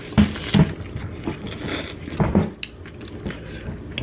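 People biting into and chewing fried breaded sandwiches, with several short, sharp crunches and mouth sounds; the loudest comes about two and a half seconds in.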